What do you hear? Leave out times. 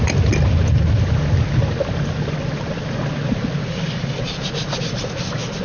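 Rubbing and scraping on a wooden surface during food preparation, over a low steady rumble.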